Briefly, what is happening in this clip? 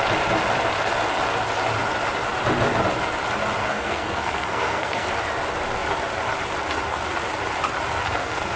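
Polao rice sizzling in a pot on a gas stove, a steady hiss as its milk-and-water liquid is nearly cooked off. A wooden spatula stirs and scrapes through the rice a few times.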